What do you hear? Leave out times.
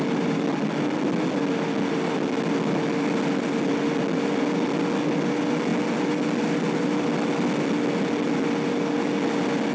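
Car driving steadily at road speed, heard from inside the cabin: a constant drone of engine and tyre noise with a steady low hum.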